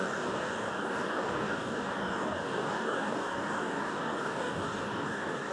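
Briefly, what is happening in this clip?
Freight train of covered grain hopper wagons rolling past.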